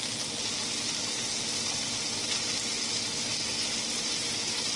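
Thinly sliced Steak-umm beef and onions frying in a ridged grill pan: a steady, even sizzle.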